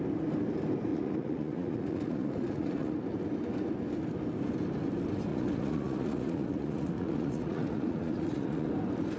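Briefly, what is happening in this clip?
Jet airliner cabin noise during the landing: a steady, loud rush of engines and airflow with a low, even hum.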